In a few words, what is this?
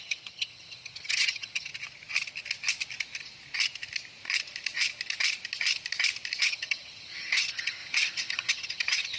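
knife on bamboo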